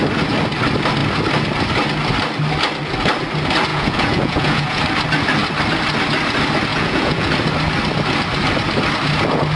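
Large vintage multi-cylinder stationary engine running steadily at a low, even speed, with a constant low hum and faint exhaust pulses.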